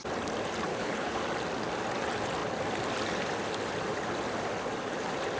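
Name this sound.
water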